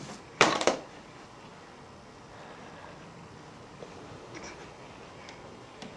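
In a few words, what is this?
cassette box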